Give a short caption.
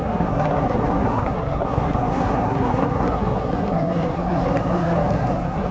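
Small boat's outboard motor running steadily with the boat under way.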